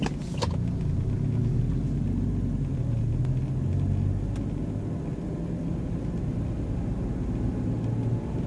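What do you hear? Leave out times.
Inside a moving car: a steady engine and road rumble whose low pitch shifts now and then.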